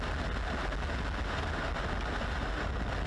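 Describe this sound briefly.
Motorcycle riding at a steady speed: loud, even wind rush over the microphone, mixed with engine and road noise.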